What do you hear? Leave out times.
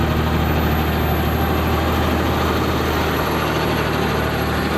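Fendt 1167 Vario MT track tractor's MAN D4276 988-cubic-inch diesel engine working under heavy load as it pulls a nine-shank V-ripper subsoiling 16 inches deep: a steady, heavy engine drone.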